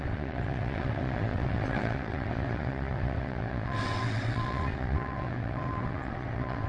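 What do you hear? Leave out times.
Engines of railroad track-maintenance machines, a tie replacement machine and a grapple truck, running steadily at a distance, with an occasional knock.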